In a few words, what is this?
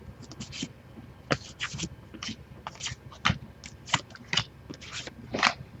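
trading cards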